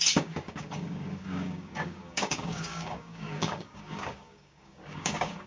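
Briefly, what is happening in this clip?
Two Beyblade Burst spinning tops whirring steadily as they spin in a plastic stadium.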